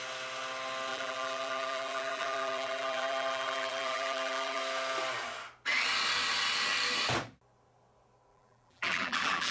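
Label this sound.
toy truck motor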